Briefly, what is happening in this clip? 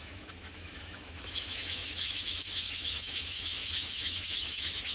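Sanding sponge rubbed in quick circular strokes over the hard plastic lens of a solar light, a fine-grit pass working out scratches and yellowing.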